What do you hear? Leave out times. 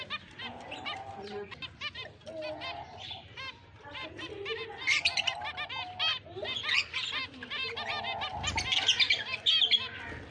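Several caged zebra finches calling.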